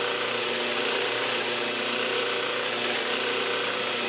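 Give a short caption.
Drill press running steadily with a 1-inch Forstner bit boring holes through pallet wood. The motor and spindle drone is even.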